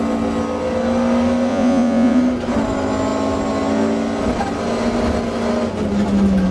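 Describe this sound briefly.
Inside the cabin of a BMW 320i E30 Group H rally car at speed on gravel: the engine is held at high revs.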